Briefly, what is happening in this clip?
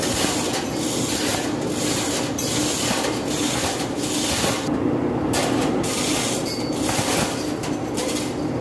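Manual chain hoist being hand-pulled, its load chain rattling and clicking through the block in rapid, irregular clicks, over a steady low machinery hum.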